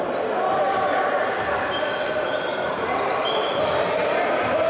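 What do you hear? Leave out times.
Basketball being dribbled on a hardwood court during play, with short high squeaks from sneakers and indistinct shouting and chatter from players, benches and spectators, steady throughout in a reverberant gym.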